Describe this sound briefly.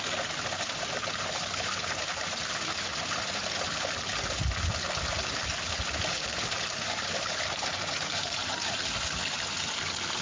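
Water trickling steadily down a rock wall into a shallow pool at its base.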